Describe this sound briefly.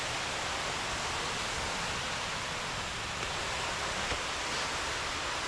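Steady rushing of a waterfall: an even, unbroken noise of falling water.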